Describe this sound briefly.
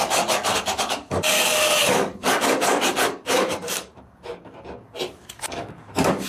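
Cordless drill working into the sheet-metal roll pan and truck body in several short bursts, with knocks and clicks of the panel and tools being handled between them.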